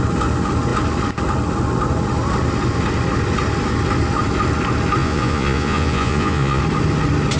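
CC 203 GE diesel-electric locomotive idling at standstill: a loud, steady low engine rumble with a faint steady higher tone. A single brief click near the end.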